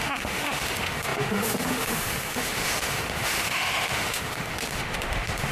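Wood fire crackling, with frequent sharp pops throughout and a short rushing hiss about three and a half seconds in.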